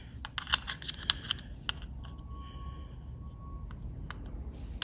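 Light clicks and scrapes of a dismantled switched socket's plastic housing and brass terminal parts being handled and fitted back together, several quick clicks in the first half and a few more near the end. A faint steady tone runs for about a second and a half in the middle.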